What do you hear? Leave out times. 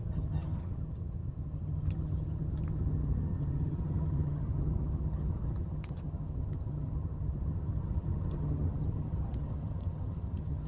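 A Toyota Fortuner's 3.0 L D4D four-cylinder turbo-diesel engine and tyre noise while driving: a steady low rumble with scattered light clicks.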